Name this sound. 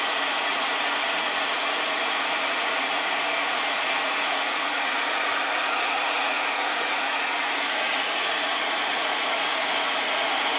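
hair dryer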